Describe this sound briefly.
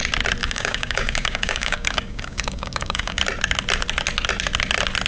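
Fast typing, about 122 words a minute, on a KBD67 MkII mechanical keyboard with lubed Gateron Yellow linear switches and doubleshot ABS keycaps.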